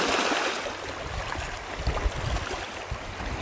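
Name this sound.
waves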